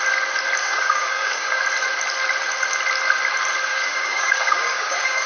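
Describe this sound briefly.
Steady water-like trickling noise with small scattered ticks, with several steady pure tones at different pitches held underneath it.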